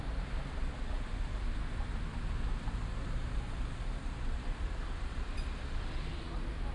cologne, barbarossaplatz, verkehrszufluss pfälzer strasse - koeln, barbarossaplatz, verkehrszufluss pfälzerstrasse 02
strassen- und bahnverkehr am stärksten befahrenen platz von köln - aufnahme: nachmittags
soundmap nrw: